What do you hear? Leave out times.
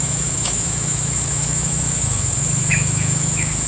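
Steady high-pitched drone of tropical insects.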